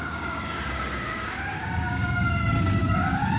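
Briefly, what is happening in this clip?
Fire truck sirens wailing: each rises quickly.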